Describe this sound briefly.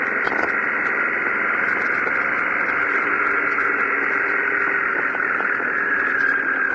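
Motorcycle engine running at a steady cruise under a loud, steady rush of wind noise, heard from the riding bike.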